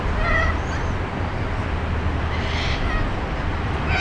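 City bus's diesel engine running as it turns the corner and pulls toward the listener, over a steady low traffic rumble. Short high-pitched chirping calls sound over it several times, the loudest near the end.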